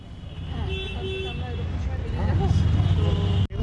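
Outdoor street ambience: people talking in the background over a low rumble of road traffic that grows slightly louder, with a brief dropout near the end.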